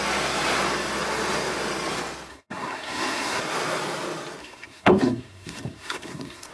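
Water lapping and splashing close to a low-held camera as a kayak moves through the water, with a rushing hiss. About four and a half seconds in there is one loud sudden knock, followed by a few small splashes and clicks.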